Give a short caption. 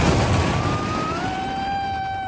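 Fireworks display: rapid crackling and popping of shells bursting overhead.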